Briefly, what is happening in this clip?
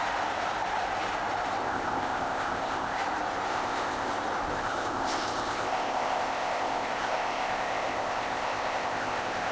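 A BMW X5 SUV driving.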